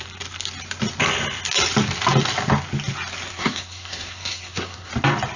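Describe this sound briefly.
Plastic packaging rustling and small fishing tackle being handled.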